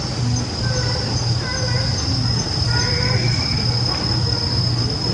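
Insects trilling steadily, a continuous high-pitched buzz.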